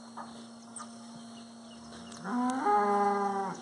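A single moo from one of the cattle, about two and a half seconds in. It lasts about a second and a half, sliding up in pitch at the start and then holding steady.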